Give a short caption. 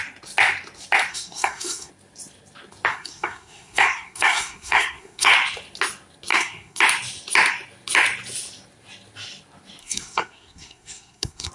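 Kitchen knife cutting squash into cubes on a wooden cutting board.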